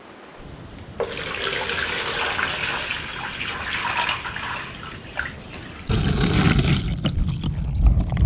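Water poured from a metal bowl into a plastic tub, splashing onto a stainless steel flat bar to fill the tub as drilling coolant. About six seconds in the sound turns deeper, then thins to uneven splashes near the end.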